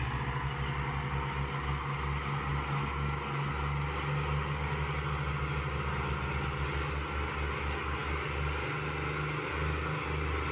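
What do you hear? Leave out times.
Fiat 480 tractors' diesel engines working hard under heavy load as they pull a fully laden sugarcane trolley.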